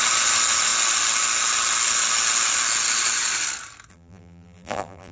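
Cordless electric ratchet running steadily with a high-pitched whir for about four seconds, spinning a loosened spark plug out of the cylinder head through a long extension, then stopping. A single sharp click follows about a second later.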